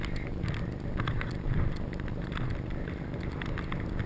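Skis hissing through fresh powder snow, with wind on the microphone and a few sharp clicks, the loudest about a second in and another around two and a half seconds in.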